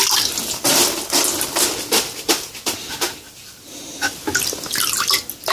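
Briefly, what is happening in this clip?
Water flicked from a wet brush spattering onto dry sand-cement mortar in a shower-pan bed, in irregular runs of sharp splashes. The dry mix is being wetted so it can set before it is floated.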